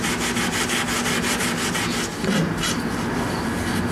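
Fine 0000 steel wool, wet with a mild oxalic acid solution, scrubbing a wooden slat on an antique canvas steamer trunk: a rapid series of short scratching strokes, with two stronger strokes about two-thirds of the way through.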